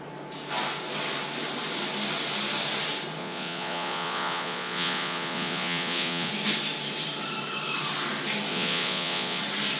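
Stovetop kettle coming to the boil: a steady rushing hiss of steam through the whistle, starting suddenly about half a second in, with a thin high whistle tone beginning to sound faintly in the second half.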